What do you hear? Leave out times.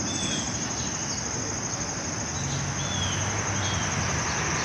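Steady high-pitched insect chorus, one unbroken shrill tone, over a low outdoor hiss.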